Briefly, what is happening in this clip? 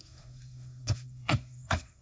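A wooden baton strikes the spine of a Reiff Circadian bushcraft knife, driving the blade down to split a knotty log.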